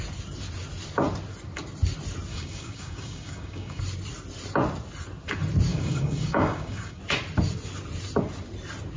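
Wooden rolling pin rolling out puri dough on a round board: a faint rubbing, with a few light knocks scattered through it.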